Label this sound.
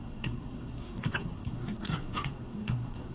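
computer mouse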